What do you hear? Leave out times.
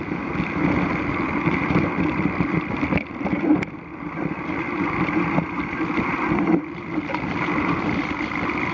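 Mountain bike riding along a rough, wet grass-and-dirt trail, heard from a bike-mounted action camera: steady wind rushing over the microphone mixed with tyre rolling noise and frame rattle.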